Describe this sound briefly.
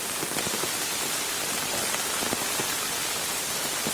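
Steady rain falling, a continuous hiss dotted with many sharp drop ticks.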